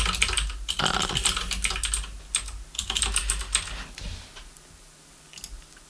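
Typing on a computer keyboard: a run of quick, fairly faint key clicks that thins out and stops about four and a half seconds in.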